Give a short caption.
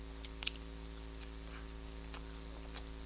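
Close-miked chewing and biting of soft steamed momos: faint wet mouth sounds with scattered small clicks and smacks, over a steady low hum.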